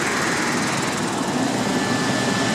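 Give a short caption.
Helicopter in flight heard from inside the cabin: steady engine and rotor noise with high, steady whining tones.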